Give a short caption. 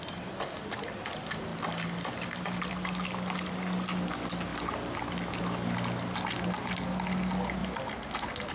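Dog chewing and gnawing a raw turkey drumstick, with many sharp crunches and cracks of bone and wet biting sounds.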